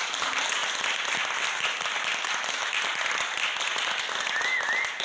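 Audience applauding loudly: dense clapping, with a short high cheer near the end.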